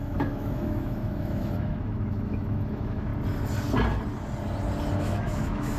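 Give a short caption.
ASV RT-40 tracked skid steer's diesel engine running steadily, heard from inside the cab, with a few sharp clanks and knocks as the machine works.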